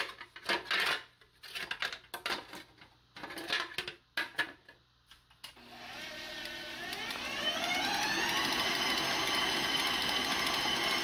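A clear plastic pouring shield clicking and knocking as it is fitted onto a stand mixer's steel bowl. About halfway through, the KitchenAid stand mixer's motor starts, its whine rising in pitch for about two seconds, then runs steadily as the flat beater creams butter and sugar.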